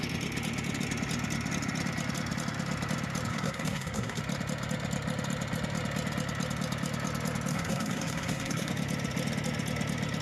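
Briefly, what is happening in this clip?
Air-cooled two-stroke motorcycle engine idling steadily.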